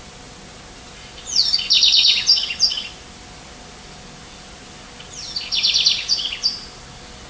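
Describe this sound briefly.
House wren singing.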